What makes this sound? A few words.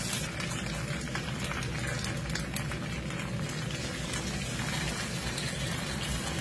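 cooking pot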